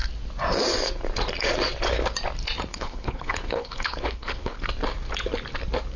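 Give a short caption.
Close-up eating sounds of spicy fire noodles with boneless chicken feet: wet slurping of noodles, chewing and crunchy bites, with several louder slurps spread through.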